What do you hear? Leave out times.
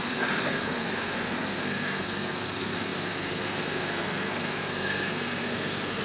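Electric concrete floor grinder with a diamond disc running steadily, grinding paint off a concrete floor.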